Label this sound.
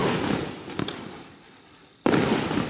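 firework cake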